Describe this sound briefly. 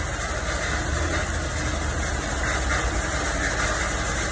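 Sand washing plant machinery running steadily: a continuous low hum and rumble of motors and the vibrating screen, with an even noisy wash over it.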